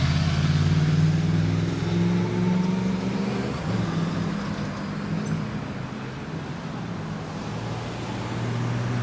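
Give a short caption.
2009 Yamaha YZF-R1's crossplane inline-four through a Yoshimura under-seat exhaust, pulling away and accelerating.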